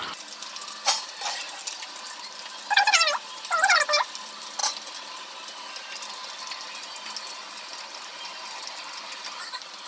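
Chicken pakodi deep-frying in hot oil in an iron kadai: a steady, even sizzle. Two short high-pitched calls come about three and four seconds in, with a couple of sharp clicks.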